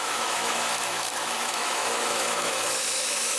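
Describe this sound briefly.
A 1-inch by 30-inch benchtop belt sander running, its abrasive belt grinding the stitched edge of a thick leather holster. Under the motor's steady hum.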